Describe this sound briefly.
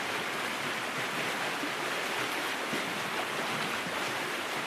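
River water rushing, a steady, even flow with no breaks.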